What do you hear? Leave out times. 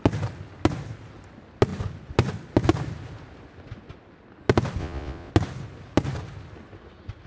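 Aerial firework shells bursting one after another in an irregular barrage of sharp bangs, each trailed by a low rumble.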